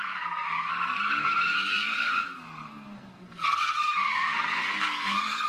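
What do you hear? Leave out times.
Car tyres squealing in a drift: two long skids.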